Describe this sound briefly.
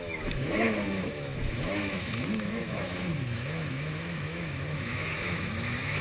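Yamaha SuperJet stand-up jet ski's engine running under way, its pitch rising and falling again and again as the throttle is worked over the water, with the rush of spray along the hull.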